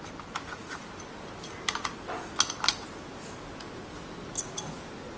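Handling noise from a mirrorless camera body being turned over in the hands: irregular light clicks and taps, most of them bunched about two to three seconds in.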